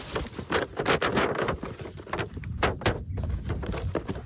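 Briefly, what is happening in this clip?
Crumpled newspaper packing rustling and crinkling as hands rummage through a cardboard shipping box, with many sharp taps and knocks of cardboard boxes being handled.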